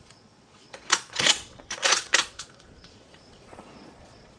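The bolt of a Ruger Precision Rifle being worked between shots: a quick run of six or seven metallic clicks and clacks as the bolt is lifted, drawn back and pushed home, with insects chirping faintly behind.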